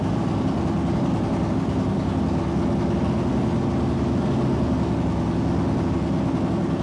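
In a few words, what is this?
car engine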